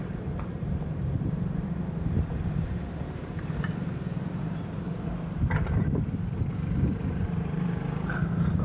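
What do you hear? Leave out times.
Street traffic: cars driving past, over a steady low engine hum.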